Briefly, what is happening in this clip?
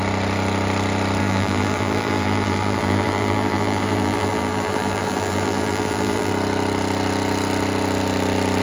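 Oliver Super 99 tractor engine running steadily under heavy load while pulling a weight-transfer sled.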